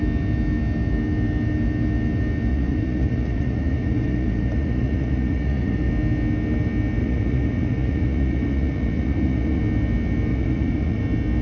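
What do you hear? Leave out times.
Boeing 737-800 CFM56-7B turbofan engines running steadily during the climb-out, heard inside the cabin as an even rushing noise with a few steady droning tones.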